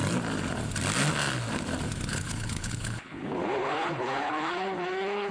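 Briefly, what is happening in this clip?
Carbureted Ferrari Dino V6 in Lancia Stratos cars, revved repeatedly in short blips, the pitch rising and falling with each.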